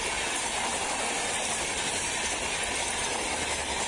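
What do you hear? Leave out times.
An Indian Railways passenger train of LHB coaches passes close at speed behind a WAP-7 electric locomotive, its wheels running steady and loud on the rails.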